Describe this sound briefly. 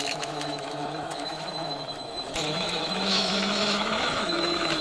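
Scale RC rock crawler's electric motor and drivetrain gears whining, the pitch rising and falling as the throttle is worked.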